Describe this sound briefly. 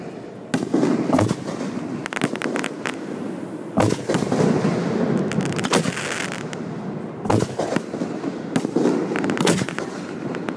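Aerial firework shells firing and bursting overhead in quick, irregular succession, heard from close to the firing site.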